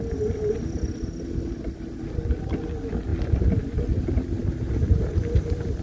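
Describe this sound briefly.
Electric bike motor whining steadily under a rough low rumble from the ride over a dirt track.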